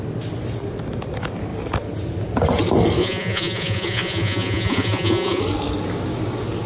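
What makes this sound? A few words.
faucet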